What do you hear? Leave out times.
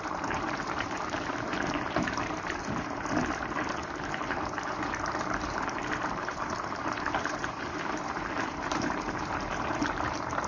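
Tomato sauce simmering in a wide steel pan as meat-filled dough dumplings cook in it: a steady bubbling with scattered small pops.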